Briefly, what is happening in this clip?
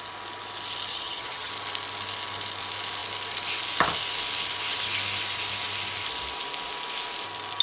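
Butter and olive oil sizzling in a hot frying pan.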